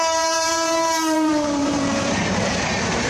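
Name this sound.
train horn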